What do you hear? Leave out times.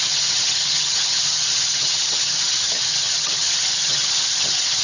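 Hot oil crackling and popping in a frying pan.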